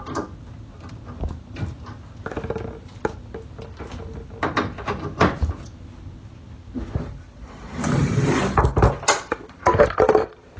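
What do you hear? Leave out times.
Scattered clicks and knocks from objects being handled.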